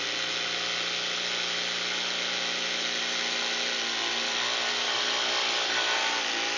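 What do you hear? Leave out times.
Milwaukee cordless jigsaw, orbital action off, cutting a notch in a white oak stair riser.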